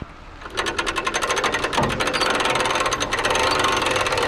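Car-trailer winch hauling a car up onto the trailer bed: a fast, even mechanical clatter that starts about a second in and keeps going.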